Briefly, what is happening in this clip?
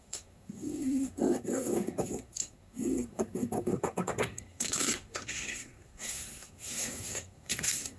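A pencil scratching along a ruler on newspaper, and hands rubbing and creasing the paper as it is folded, with a few sharp knocks.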